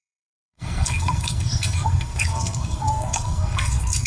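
Splashing and dripping in shallow muddy water as someone wades through it, over a steady low rumble; the sound comes in suddenly a little under a second in.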